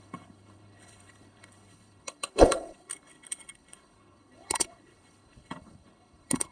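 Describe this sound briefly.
Galvanized light-steel hollow section being handled and knocked against a steel plate: a few sharp clanks.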